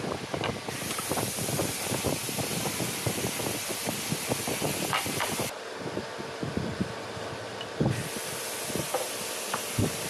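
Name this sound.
woodworking handling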